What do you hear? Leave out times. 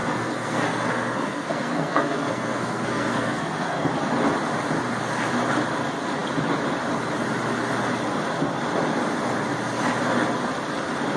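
Whirlpool dishwasher running a wash cycle: a steady rush of water spraying inside the closed tub over a low, steady hum from the wash pump motor.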